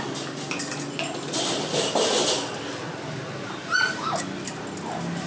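Poodle giving a short high whimpering yelp about three and a half seconds in, followed by fainter whines, with a burst of rattling or clattering noise a couple of seconds earlier.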